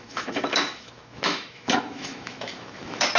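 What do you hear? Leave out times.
Irregular sharp metallic clicks and clinks of a 24 mm combination wrench fitted to the oil pressure switch on an oil filter housing clamped in a bench vise, as the switch is loosened.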